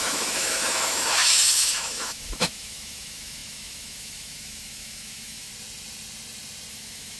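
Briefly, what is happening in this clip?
Compressed-air blow gun blowing loose sand out of the mould cavities in a green-sand casting flask.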